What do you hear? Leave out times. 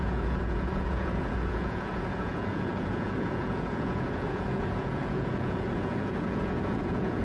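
Steady engine and road noise of a heavy truck hauling an oversize load under way.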